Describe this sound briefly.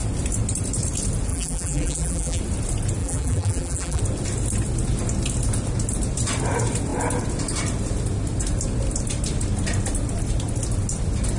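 Rain falling during a thunderstorm, with steady close drips and many single drops ticking on a hard surface.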